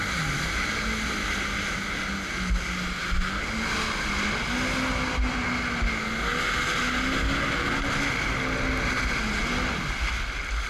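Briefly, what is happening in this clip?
2005 Yamaha FX Cruiser High Output jet ski's four-stroke engine running under way, with rushing water and spray.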